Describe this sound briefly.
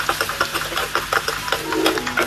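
Chopped onion frying in coconut oil in a small pan while a steel spoon stirs it.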